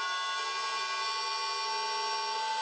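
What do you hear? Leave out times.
Vintage lathe running under an electric motor driven by a VFD through a belt: a steady whine of several tones that climbs slightly in pitch as the drive is stepped up toward 40 Hz and the spindle speeds up from about 150 toward 190 rpm.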